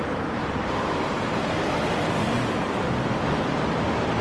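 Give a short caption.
Steady road traffic: cars running past, with a vehicle's low engine hum under the tyre noise.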